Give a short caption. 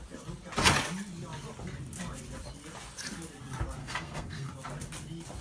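A small dog and a German shepherd play-fighting.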